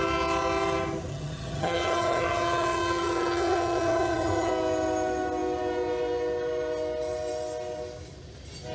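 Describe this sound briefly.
Union Pacific diesel locomotive's air horn blowing three long blasts as it leads a freight train past.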